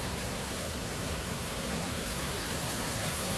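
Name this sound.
waterfall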